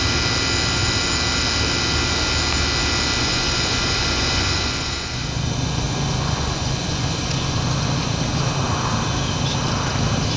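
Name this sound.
RC airplane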